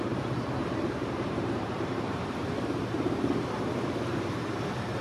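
A river cruiser's engine running steadily at low speed, a low hum under an even hiss.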